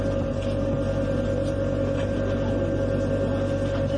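Tram cabin running noise: a steady low drone with a constant high whine over it, unchanging throughout.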